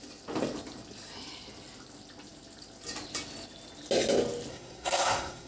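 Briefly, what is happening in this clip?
Metal ladle stirring rice in water in an aluminium pot, knocking and scraping against the pot.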